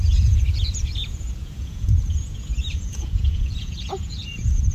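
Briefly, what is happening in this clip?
Uneven low rumble of wind on the microphone, with faint, high, repeated bird chirps and a few brief knocks or rustles.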